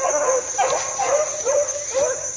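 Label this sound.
dog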